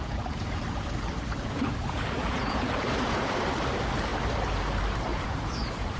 Tamsui District, Taiwan - Tide
Tide, In the dock
Zoom H2n MS+XY
New Taipei City, Taiwan, 18 July 2015, ~06:00